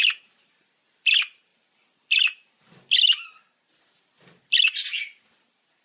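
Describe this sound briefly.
Budgerigar calling: a brief burst of chatter.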